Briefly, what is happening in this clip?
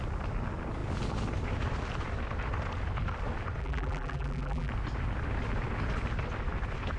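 Wind buffeting a camera microphone on a moving mountain bike as a heavy, steady rumble, with scattered clicks and rattles from the bike and trail.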